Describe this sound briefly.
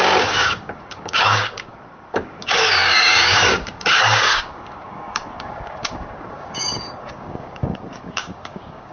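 Cordless impact driver boring holes through a wooden stud with a spade bit, with the rattling hammer of the impact mechanism under a motor whine that rises and falls. It runs in bursts.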